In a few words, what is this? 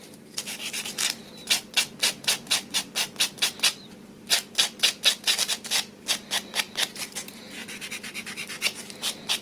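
plastic scraping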